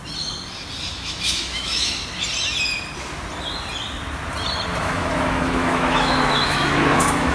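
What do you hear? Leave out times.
Birds chirping in short calls.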